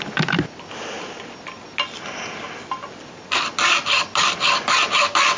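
Hacksaw cutting into the plastic-covered end of a cheap cable bike lock, with even rasping strokes at about four a second that begin a little over halfway in. A few light clicks come first.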